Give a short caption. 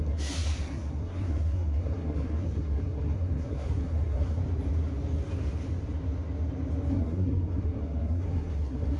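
Mercedes-Benz OM 926 LA inline six-cylinder Euro V diesel engine of a city bus running with a steady drone.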